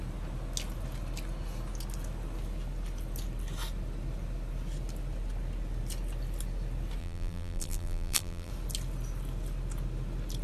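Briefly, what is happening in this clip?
Steady low hum of a car engine idling inside the cabin, with scattered small clicks and crackles from chewing and from a paper food box being handled.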